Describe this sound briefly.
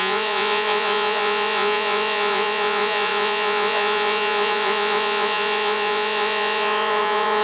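Toro walk-behind stump grinder running steadily with an even-pitched engine drone as its small toothed cutter wheel grinds down a stump.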